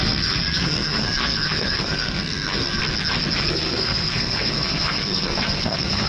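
Steady outdoor background noise with a high steady hum and scattered light clicks and ticks while a hooked fish is played on a bent fly rod.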